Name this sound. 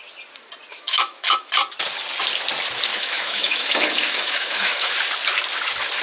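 knife, water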